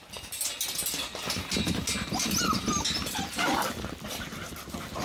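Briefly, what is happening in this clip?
English Springer Spaniel puppies scrambling and jumping about on a raised fabric dog bed, their paws pattering and thumping irregularly on the taut fabric.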